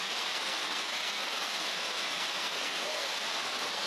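Steady rushing of a flowing mountain stream.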